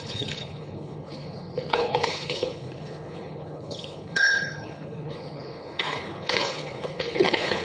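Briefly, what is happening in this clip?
Kitchen handling sounds: a plastic jar being opened and turned over, with a spoon clinking and knocking against it now and then.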